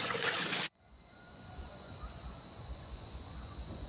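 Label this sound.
insects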